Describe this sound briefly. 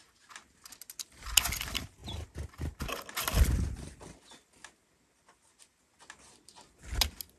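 Varied tits feeding at a bowl of sunflower seeds close to the microphone: scattered light clicks and taps of seeds being picked over and pecked, with louder clusters of scuffling and seed rattle several times as a bird shifts about in the bowl.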